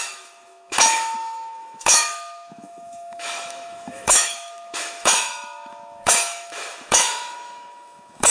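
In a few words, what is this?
revolver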